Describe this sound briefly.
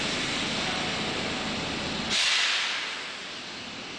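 New York City subway train in a station.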